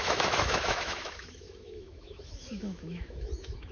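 Muscovy drake bathing, beating the water with its wings and body in a burst of splashing that fills the first second and a half. After it, a few high bird chirps and some low cooing calls are heard.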